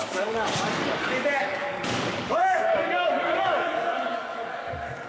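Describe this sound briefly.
Broomball game in an indoor ice rink: players and bench voices shouting over one another, with frequent sharp knocks and slams from brooms and the ball striking the ice and boards, echoing in the arena.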